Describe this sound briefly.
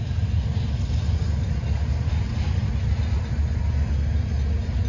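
Freight train running, a steady low rumble without a break.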